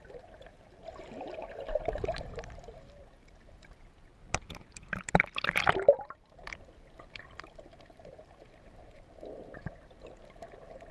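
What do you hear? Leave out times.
Water moving around an underwater camera, heard muffled.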